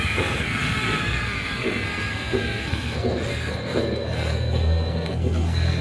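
Small electric gear motors of a toy remote-control excavator whining as the arm and bucket move, with gear clicking. The whine holds steady for about four seconds, then gives way to a lower hum near the end.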